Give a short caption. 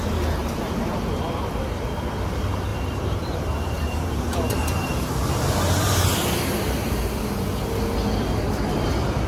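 Roadside street ambience: traffic running close by, mixed with the bubbling of chicken cutlets frying in a large open deep fryer and background voices.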